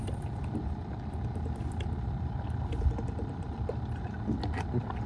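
A boat motor running steadily at low speed: a low rumble with a faint steady hum, and a few light clicks over it.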